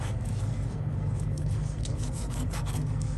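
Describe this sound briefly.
Chef's knife cutting through raw beef liver against a wooden cutting board, trimming out a tough vein: a string of small clicks and scrapes of the blade on the board. A steady low hum runs underneath.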